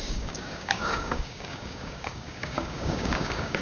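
Light handling noises of unpacking a board game: a small plastic bag crinkling and scattered soft clicks and taps of pieces and cardboard being handled.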